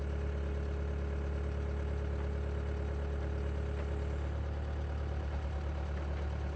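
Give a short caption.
Bobcat skid-steer loader's diesel engine running steadily while the loader lifts a gable truss, a constant low hum throughout.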